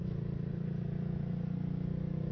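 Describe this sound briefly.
Motorcycle engine running at a steady pace while riding, with wind and road noise.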